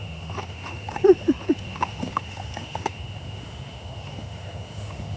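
A chorus of frogs calling from a pond, a steady high trill. A few short squeaks and sharp clicks stand out between about a third of a second and two and a half seconds in.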